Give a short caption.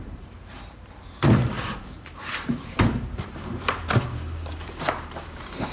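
A hard plastic power-tool carrying case being handled and opened: a string of knocks and clicks from latches and plastic.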